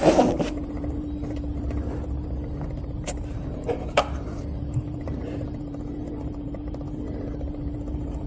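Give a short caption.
A steady machine hum over a low rumble.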